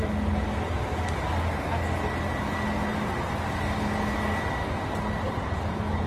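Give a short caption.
JR Hokkaido KiHa 283 series diesel railcars standing at the platform with their engines idling: a steady low rumble that echoes under the station roof.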